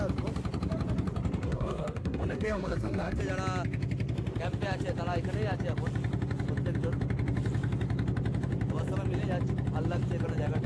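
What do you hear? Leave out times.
Wooden boat's engine running with a fast, even pulse, with people's voices aboard over it.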